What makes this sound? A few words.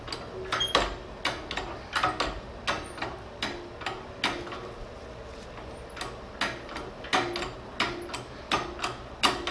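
hydraulic press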